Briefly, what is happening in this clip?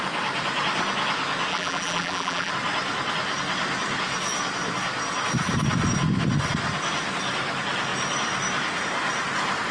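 Märklin H0 model trains running on plastic-roadbed track.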